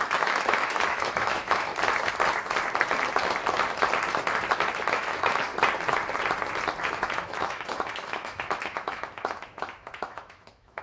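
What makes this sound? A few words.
audience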